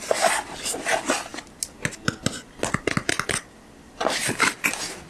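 Small cardboard box being handled: soft rustling of the card with a quick run of small clicks and taps about one and a half to three seconds in.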